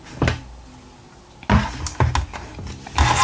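Picture frames being handled on a tabletop: a light click, then a sharp knock about one and a half seconds in with a few lighter clicks after it, and a brief scraping rush near the end as something slides.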